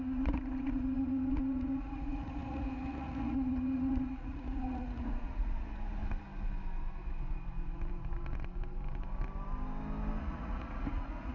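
Sport motorcycle engine running while riding at speed, with wind noise on the bike-mounted camera. The engine note holds fairly steady, dips a little midway, then climbs again near the end.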